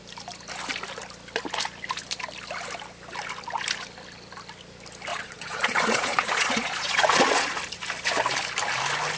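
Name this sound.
water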